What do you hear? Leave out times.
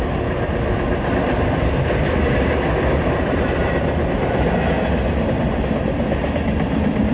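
Union Pacific freight train of tank cars rolling past, its steel wheels making a steady rumble on the rails.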